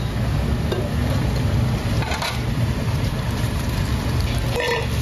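Steady low rumble of a busy food-stall kitchen, with a couple of light clinks of metal kitchenware about two and a half seconds in and near the end.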